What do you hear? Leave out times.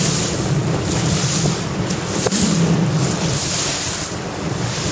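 Strong 25–30 knot wind buffeting the microphone in repeated gusts, over rough, whitecapped water rushing and splashing.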